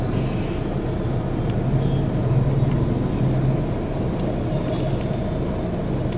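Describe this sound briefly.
Slow, congested city road traffic: the engines of auto-rickshaws, cars and motorbikes idling and creeping along in a steady low rumble.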